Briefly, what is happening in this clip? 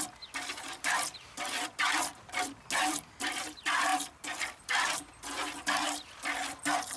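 A cow being milked by hand.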